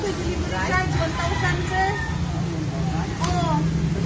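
People talking, with a steady low rumble underneath.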